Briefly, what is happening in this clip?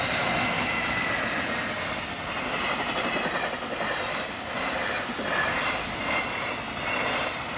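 Long JR Freight container train passing close at speed: a loud rush of wheels and wagons with a regular clatter of wheels over rail joints.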